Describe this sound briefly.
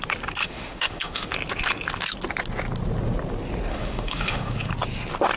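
Close-miked eating: biting and chewing cheesy pepperoni pizza and chicken wings, with many sharp wet mouth clicks and soft chewing swells.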